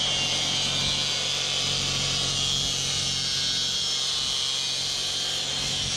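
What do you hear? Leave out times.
Angle grinder running steadily as it cuts into a bicycle's rear fender.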